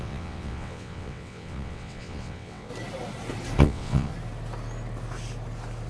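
A car door shut with a solid thump a little past halfway through, followed by a smaller knock, over a steady low hum.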